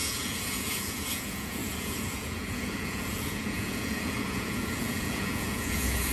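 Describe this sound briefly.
Freight train passing close by, its wagon wheels running on the rails with high-pitched wheel noise.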